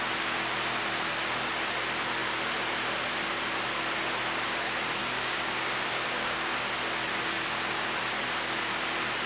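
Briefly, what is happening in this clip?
Steady hiss with a faint low hum underneath: the background noise of an open microphone and recording chain, with nothing else heard.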